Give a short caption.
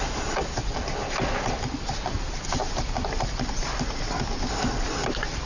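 Hand screwdriver driving a screw into an interior trim panel: about six sharp, separate clicks and taps at uneven intervals over a faint steady background.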